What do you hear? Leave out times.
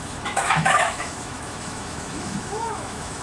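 Kitchen handling sounds.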